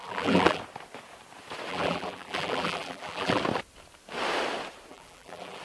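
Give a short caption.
Footsteps and gear handling: a heavy canvas tarp being shaken out and spread on the ground with swelling rustles, between several sharp knocks.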